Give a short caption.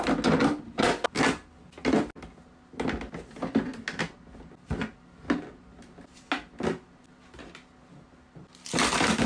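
Small plastic and glass cosmetic items clicking and knocking as they are set down one by one into plastic drawers and organiser bins.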